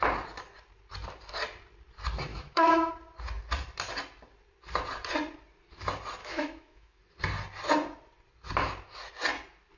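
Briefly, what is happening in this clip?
Food being cut by hand with a knife.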